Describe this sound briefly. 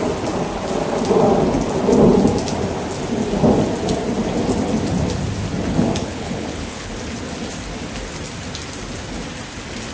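Steady rain falling.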